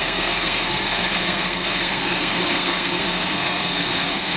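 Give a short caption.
Large band saw running steadily while a timber is fed through its blade: a continuous machine noise with a steady high tone.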